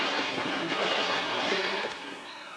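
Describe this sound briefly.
Sea water splashing and churning in two long loud surges.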